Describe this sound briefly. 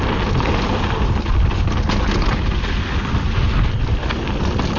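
Wind rushing over the camera microphone and mountain bike tyres crunching over dirt and loose gravel at speed, with the bike rattling over bumps and berms.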